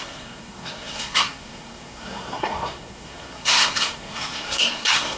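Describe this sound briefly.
Irregular knocks and clinks of small metal tools and parts being picked up and handled.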